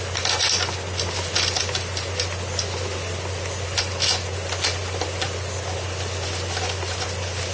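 A small hand screwdriver driving a screw into a 2.5-inch solid state drive through a plastic quick-release drive bay rail: scattered light clicks and ticks in short irregular clusters over a faint steady hum.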